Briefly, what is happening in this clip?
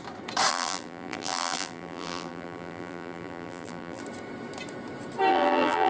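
Operating milk car on track power at a full 18 volts, flinging milk cans onto the platform.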